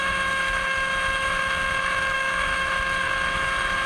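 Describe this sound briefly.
Electric motor and propeller of a Blitz RC Super Skysurfer model glider running flat out at full throttle, a steady high-pitched whine with rushing noise, heard from the camera on board. Even at full power the plane is being pushed backwards by a strong headwind.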